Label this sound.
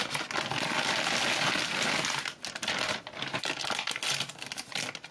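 food wrapper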